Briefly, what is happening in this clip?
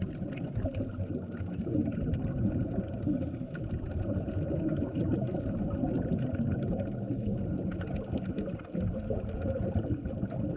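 Underwater ambience: a continuous muffled rumble and gurgle of moving water, picked up underwater.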